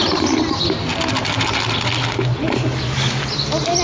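Small birds chirping on and off in the background, with a rapid run of light clicks about a second in.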